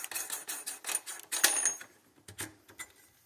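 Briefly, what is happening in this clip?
Metal cleaning tools being handled on a bench.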